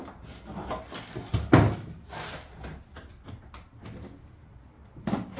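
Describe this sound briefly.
Clatter of things being handled and set down on a concrete floor: a plastic tool case and polystyrene foam boards knocked, scraped and shifted, in a string of separate knocks.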